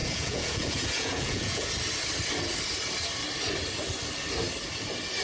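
DB class 23 steam locomotive moving off slowly: slow exhaust chuffs about a second apart, with steam hissing at the cylinders and a low running rumble.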